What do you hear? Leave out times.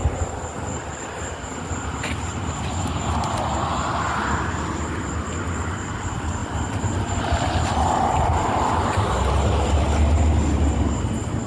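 Distant vehicle noise that swells and fades several times, with a low rumble late on, over a steady high-pitched insect trill.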